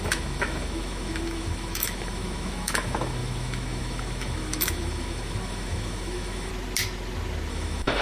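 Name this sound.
revolver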